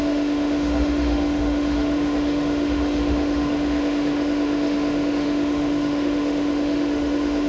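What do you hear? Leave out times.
Electric pressure washer starting abruptly and running with a steady motor-and-pump hum, jet-washing green algae slime out of the inside of a plastic IBC water tank, with an irregular low rumble under the hum.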